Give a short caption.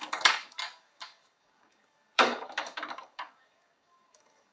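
Two short bursts of clattering and knocking from metal hand tools being picked up and handled in a car's engine bay, each a quick run of several sharp strokes, with faint ticks around them.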